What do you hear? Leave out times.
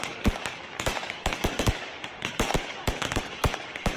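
Fireworks display.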